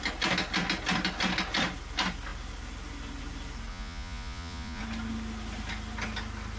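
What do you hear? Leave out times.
Massey Ferguson 35 tractor engine running steadily while powering a backhoe attachment digging a trench.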